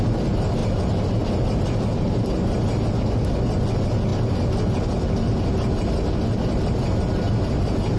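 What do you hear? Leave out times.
Loud, steady engine-room machinery noise at the cylinder units of a running MAN B&W ME-type two-stroke marine diesel main engine, an even din with a faint steady hum through it.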